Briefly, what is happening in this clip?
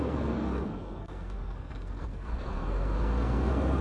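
Heavy diesel engine of a Shantui crawler bulldozer running under load while it pushes earth.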